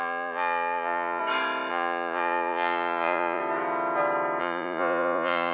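Bells struck one after another about twice a second, each note ringing on and overlapping the next, starting abruptly.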